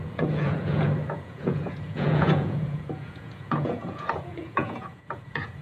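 A spatula scraping and stirring chicken pieces around a nonstick frying pan in irregular strokes, with a few sharp clicks, while the liquid the chicken released is cooked off.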